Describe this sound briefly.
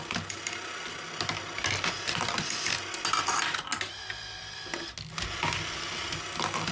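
Junk-built marble machine running: small motors in its CD-ROM-drive lifters and receipt-printer mechanism whirring while marbles roll and click through the plastic funnels and tracks.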